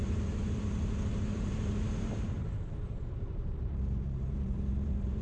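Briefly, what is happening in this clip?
Heavy truck's diesel engine running steadily under way.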